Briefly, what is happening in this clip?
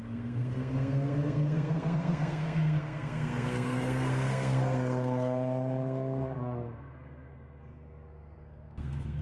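Audi B8 A4's turbocharged EA888 four-cylinder, catless downpipe and near-straight-piped exhaust, accelerating in several pulls with the engine note climbing and dropping between them.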